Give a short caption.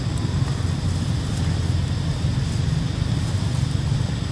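Steady outdoor background: a constant low rumble under two thin, steady high-pitched tones, with a few faint ticks.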